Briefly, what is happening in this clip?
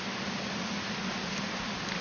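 Stream water rushing steadily, with a few faint ticks.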